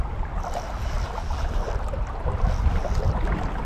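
Wind rumbling on the microphone over water lapping and splashing against the side of a fishing boat on a choppy river.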